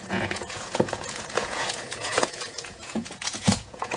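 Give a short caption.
Hands opening sealed cardboard boxes of baseball cards: wrapping tearing and crinkling, with scattered clicks and taps of cardboard being handled.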